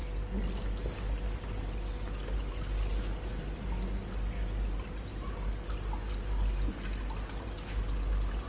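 Liquid sloshing and dripping as a large calligraphy brush is worked in a bucket of ink, over a low steady hum.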